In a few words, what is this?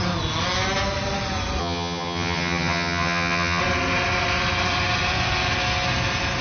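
drone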